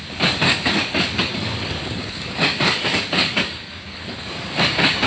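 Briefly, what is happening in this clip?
Freight train of open-top coal cars rolling past, steel wheels clacking over the rail joints.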